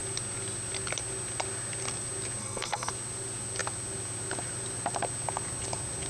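Raccoons feeding on scattered food pellets: scattered sharp clicks and crunches, loudest about halfway through and in a quick cluster near the end, over a steady low hum.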